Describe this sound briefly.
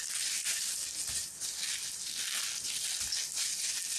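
Plastic cling wrap crinkling and crackling in many short, faint crackles as it is folded over a lump of cookie dough and pressed around it.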